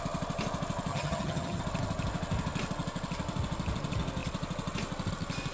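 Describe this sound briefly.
Small engine of a portable water pump running steadily at a constant speed, pumping from the canal into the field.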